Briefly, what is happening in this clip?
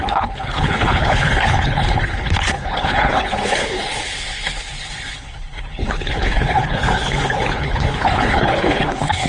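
Underwater sound on a scuba dive.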